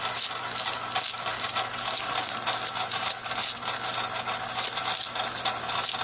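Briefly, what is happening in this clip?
Frilled dragon crunching a cicada.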